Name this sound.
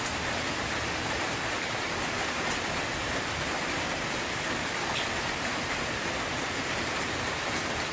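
rain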